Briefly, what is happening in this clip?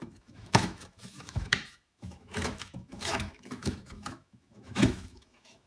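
Large cardboard box being opened by hand: irregular scraping, crackling and knocking of cardboard, with several sharper cracks as the lid and flaps come free.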